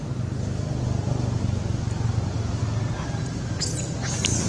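A steady low rumble, joined about two-thirds of the way in by several short, high-pitched squeaks or chirps, some sweeping upward.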